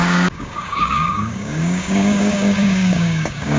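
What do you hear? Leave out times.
BMW E36 Compact slalom car's engine revving up and dropping back again and again as it is thrown around cones, with several bursts of tyre squeal as the tyres slide on the tarmac.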